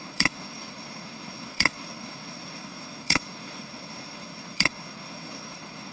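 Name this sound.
computer mouse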